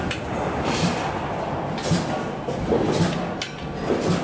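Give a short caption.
Metalworking machinery running in a workshop.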